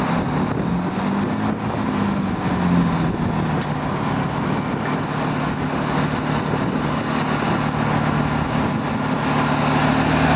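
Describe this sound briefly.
Diesel engines and wheels of a Great Western Railway Turbo diesel multiple unit (Class 165/166) drawing into the platform, growing louder. After a brief break, a unit's engines run steadily.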